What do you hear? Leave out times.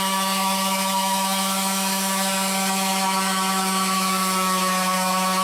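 Random orbital sander running steadily, its pad sanding across the cast-iron table of a Bridgeport milling machine to knock down the high spots. A constant low hum with a stack of overtones, unbroken throughout.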